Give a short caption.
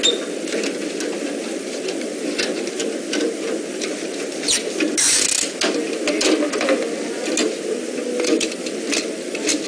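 Screwdriver tightening wires into a circuit breaker's terminal screws, with the breaker handled in the hand.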